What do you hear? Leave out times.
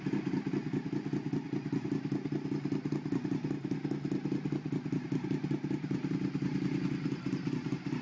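Honda RC51's V-twin engine idling steadily through SP Engineering carbon dual exhausts.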